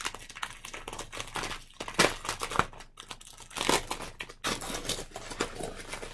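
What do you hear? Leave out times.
Clear plastic bag crinkling and rustling as it is worked open by hand.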